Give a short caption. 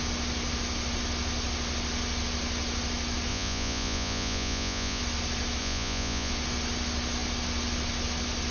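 Steady hiss with a constant electrical hum underneath, unchanging throughout and with no speech: the noise floor of an old recording carrying no programme sound.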